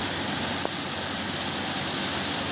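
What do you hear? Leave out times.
Hot spring water rushing and splashing steadily into a rock pool.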